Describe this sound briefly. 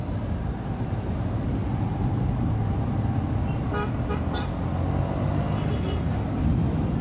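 Motorcycle riding through street traffic, its engine and road noise a steady low rumble. Vehicle horns give about five short toots.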